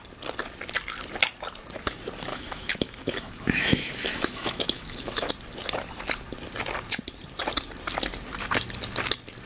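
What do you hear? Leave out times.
Close-miked eating of a barbecue chicken drumstick.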